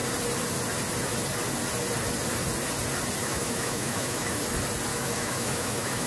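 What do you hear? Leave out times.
Steady, even hiss of an FSE CHP1000 heat-perforating and punching film line running.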